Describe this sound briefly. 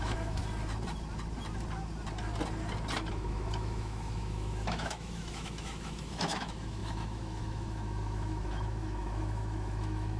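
JCB 3DX backhoe loader's diesel engine running steadily under digging and loading work.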